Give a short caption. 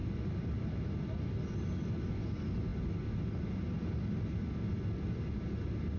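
Cabin noise of a Boeing 737-900ER rolling on the ground: a steady low rumble from its CFM56 jet engines, with a few faint steady whining tones above it. The noise stays level throughout, with no spool-up.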